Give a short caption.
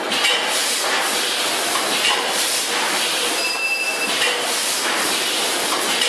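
VFS5000FS vertical form-fill-seal granule packing machine running: a dense, continuous clatter of metal knocks and clinks.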